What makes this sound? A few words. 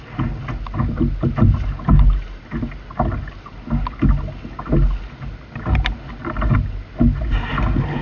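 water lapping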